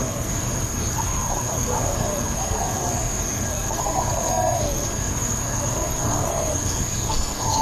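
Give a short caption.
Birds calling over a steady high insect drone.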